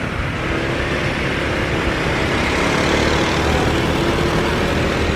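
Motorbike riding along with a steady engine hum under wind and road noise, slightly louder around the middle.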